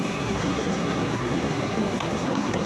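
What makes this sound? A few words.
lab equipment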